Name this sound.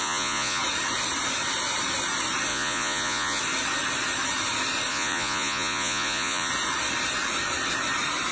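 hair dryer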